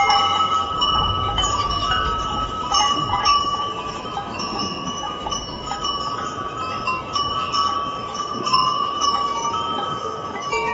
Patmos, Liginou, Griechenland - Weide Ziegen 01
Ein Künstlerfreund von mir hat bis 2010 hier ein Freiluftatelier.
Ziegen, Glocken, Furzen.
Patmos, Greece